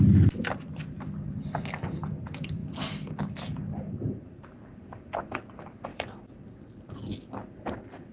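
Close-miked chewing and biting of soft Indian sweets, with wet mouth clicks and smacks scattered through. It opens with a loud low sound lasting under a second.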